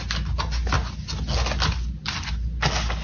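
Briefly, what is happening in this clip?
Paper banknotes being handled and counted.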